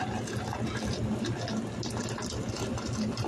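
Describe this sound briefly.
Steaming-hot water from an electric kettle pouring in a steady stream into a stainless steel pot of chopped vegetables, splashing and gurgling into the liquid with small scattered spatters.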